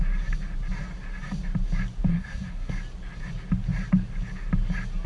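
Handling noise from an action camera on a pole carried by someone walking: a steady low rumble with irregular light knocks, a few each second.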